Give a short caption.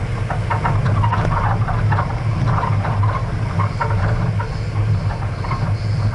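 A motor vehicle's engine running steadily at a constant low pitch while driving over a gravel dirt road, with scattered crunching and rattling from the tyres and loose stones.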